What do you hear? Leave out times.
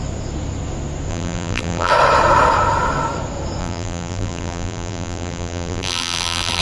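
A woman taking slow, deep breaths in a paced breathing exercise.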